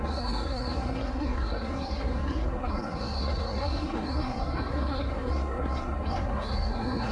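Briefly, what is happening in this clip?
Small birds chirping and twittering continuously, many short high calls overlapping, over a steady low hum.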